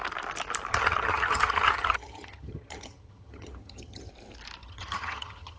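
Espresso pouring from a capsule coffee machine onto ice in a plastic cup, hissing and crackling as the ice cracks, stopping a little under two seconds in. Faint crackles and clicks follow, with a single knock near the end.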